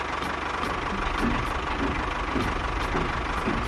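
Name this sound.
tractor engine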